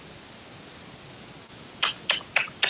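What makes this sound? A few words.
parrot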